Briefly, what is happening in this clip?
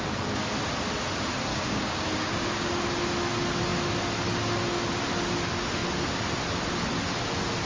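Waterfall water pouring and splashing, a loud steady rush with no let-up.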